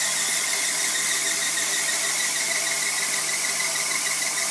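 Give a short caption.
Tripet MUS-100 universal grinder running idle, not cutting: its belt-driven external grinding spindle spins under oil-mist lubrication while the hydraulic table traverses.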